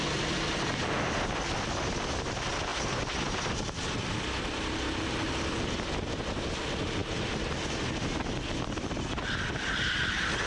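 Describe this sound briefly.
Rental kart's Honda GX390 single-cylinder four-stroke engine running under load, its pitch rising and falling through the lap. Tyres squeal through several corners.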